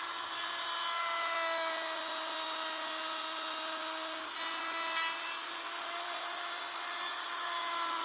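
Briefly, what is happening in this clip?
Electric wood router running at speed, its bit cutting grooves into a wooden panel: a steady high motor whine mixed with the rasp of wood being cut.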